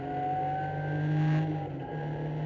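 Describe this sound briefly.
BMW race car's engine heard from inside the cockpit, running hard. Its pitch sinks as the car slows for a corner.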